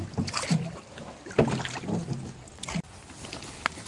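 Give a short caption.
Irregular knocks, thumps and rubbing from handling gear and a duck in an aluminum rowboat, close to the microphone.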